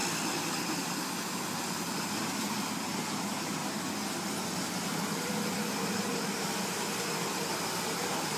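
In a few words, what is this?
tractor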